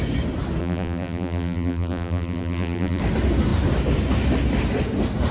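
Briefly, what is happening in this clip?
Freight train of boxcars rolling past close by: a steady rumble of steel wheels on rail, with scattered clacks and knocks as the cars go over the rail joints.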